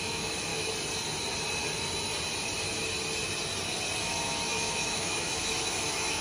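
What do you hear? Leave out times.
A five-extruder cast stretch film line running: a steady machinery drone with a few held tones from its motors and winder.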